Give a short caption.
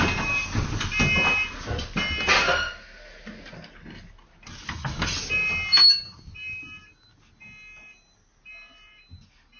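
Bus door warning beeper sounding in repeated short high beeps as the doors of a Dennis Trident double-decker open and close.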